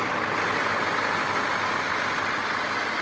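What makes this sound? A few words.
truck engine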